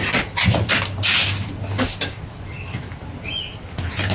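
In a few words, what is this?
knife scraping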